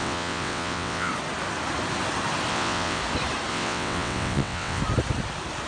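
Sea surf washing onto the shore in a steady rush, with a few short low thumps about four and a half seconds in.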